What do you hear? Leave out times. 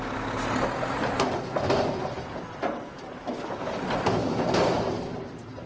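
McNeilus front-loader garbage truck dumping a steel dumpster into its hopper over the cab: a string of loud metal bangs and clatter as the container is tipped and shaken out and the trash falls in, over the truck's running engine and hydraulics.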